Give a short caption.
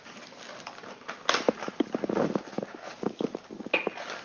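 Cardboard Pokémon booster box being pulled open by hand: the lid flap scraping and tearing.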